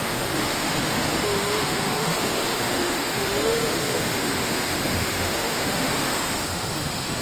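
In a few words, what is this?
waterfall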